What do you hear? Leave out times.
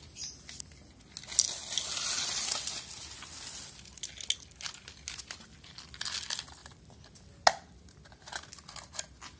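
Plastic bag crinkling and rustling in several bursts, with a few sharp clicks in between, as dry cat food is shaken out.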